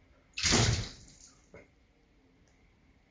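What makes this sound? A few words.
water splash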